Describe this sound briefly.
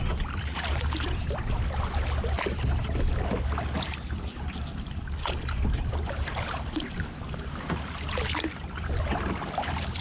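Double-bladed kayak paddle strokes on calm water: the blades dip and splash, and water drips and laps against the hull, with irregular sharp splashes and knocks among a steady wash.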